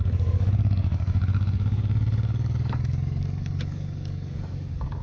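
Dual-sport motorcycle engine idling with an even, rapid pulse, with a few faint clicks over it.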